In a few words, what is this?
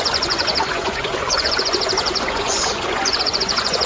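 sunbird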